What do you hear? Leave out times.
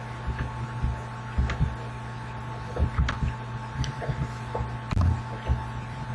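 Scattered soft knocks and clicks of a laptop's keyboard and mouse being worked, picked up faintly by the microphone.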